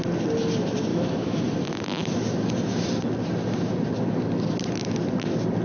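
Handling noise on a phone's microphone as the camera is swung around: a rustling scrape about two seconds in and a few sharp clicks, over a steady low background rumble.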